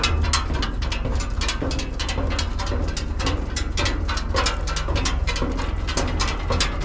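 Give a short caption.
Standard schnauzer panting steadily close by as it walks.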